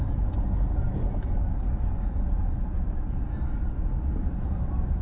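Steady low rumble of a car driving, engine and road noise heard from inside, with a few faint ticks and clicks over it.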